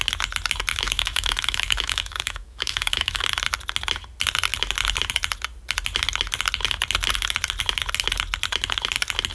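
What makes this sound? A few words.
mechanical keyboard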